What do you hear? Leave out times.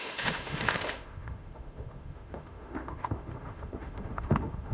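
French bulldog panting in rasping bursts, mixed with scattered sharp clicks as a hook and lure are worked free of a caught fish.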